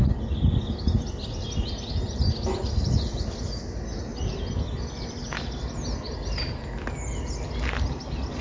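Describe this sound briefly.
Outdoor ambience: small birds chirping and twittering throughout over a steady low rumble, with a few short thumps.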